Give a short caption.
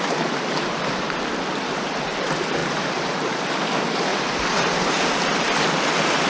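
Whitewater rapids rushing and splashing around a canoe's hull, with wind buffeting the microphone now and then.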